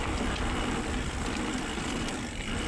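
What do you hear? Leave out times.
Electric mountain bike descending a dusty dirt trail. The tyres crunch over dirt, leaves and small stones, and the bike rattles and clicks over bumps, with a low wind rumble on the microphone.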